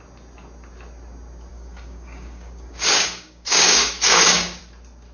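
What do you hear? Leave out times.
A hand ratchet tightening the nuts that hold a turbocharger to the engine's exhaust manifold.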